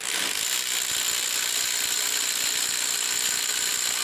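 Metabo HPT WH18DBDL2 18 V triple-hammer impact driver hammering continuously against a torque dyno in a 5-second working-torque test. It starts a moment in and keeps up a fast, even run of impacts over a steady high whine.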